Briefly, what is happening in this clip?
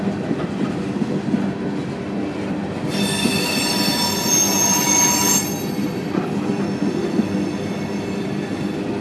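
Freight train of open-top hopper cars rolling past with a steady rumble of wheels on rail. Three bouts of high-pitched, many-toned wheel squeal rise above it.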